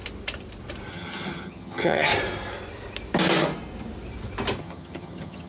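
Screwdriver working at a circuit breaker's wire terminals in an open breaker panel: scattered faint metallic clicks and ticks, with one louder, longer scrape about three seconds in.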